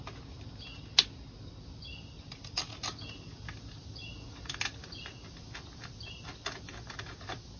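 Scattered light clicks and taps of small screws and metal clamps being fitted by hand around a golf cart's steering column to hold a turn-signal switch box.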